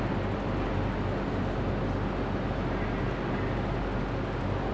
Bordeaux Saint-Jean, Bordeaux, France - BDX Gare 03